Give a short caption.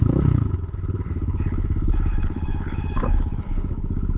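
Avantis 250 enduro motorcycle engine idling close by with a steady, even beat.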